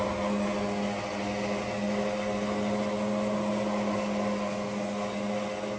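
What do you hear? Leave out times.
Electric blender with a steel jug blending lassi.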